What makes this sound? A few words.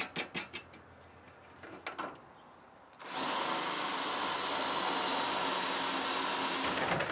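cordless drill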